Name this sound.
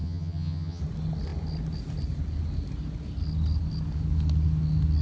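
insect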